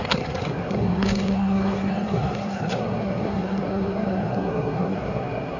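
A released bluegill landing in the lake with a small splash, followed by a few light clicks of fishing tackle, over a steady low hum.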